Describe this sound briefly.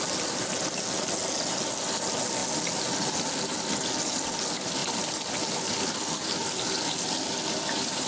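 Steady hiss of a Primus two-burner gas stove heating a stainless frying pan.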